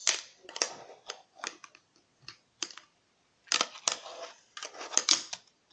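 Sharp, irregular clicks and clacks of a fingerboard's deck and trucks tapping and landing on a wooden desk and a homemade ledge.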